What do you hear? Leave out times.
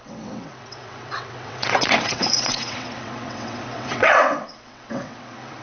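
A dog barking.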